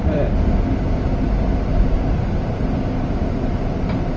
Paisagem sonora do interior de um ônibus que vai da Joaquim até a Av. Santo Amaro no horário de almoço.
São Paulo - SP, Brazil, 22 September 2018